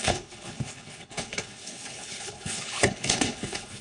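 Packing tape on a cardboard shipping box being cut with a small flathead screwdriver and the box flaps pulled open: irregular scraping, tearing and cardboard handling sounds, with a louder sharp knock about three seconds in.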